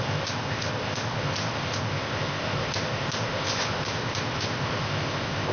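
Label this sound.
paint brush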